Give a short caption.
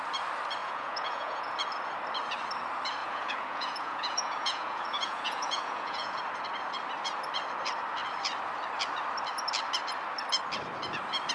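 A flock of geese honking continuously, with many short sharp calls over the top.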